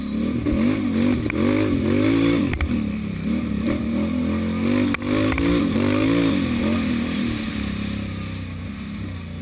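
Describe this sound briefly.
Can-Am ATV engine heard from on board, its revs climbing and dropping again and again as the quad is driven hard, with scattered knocks and clatter from the machine.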